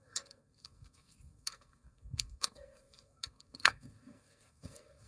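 Handling noise: irregular light clicks and knocks as the camera is moved and set down, the loudest about three and a half seconds in.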